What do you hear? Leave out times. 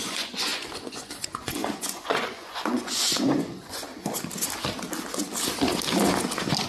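Miniature dachshund puppies play-wrestling: irregular clicks and scuffles of paws and claws on a wood floor and rug, with a few short growls from the puppies.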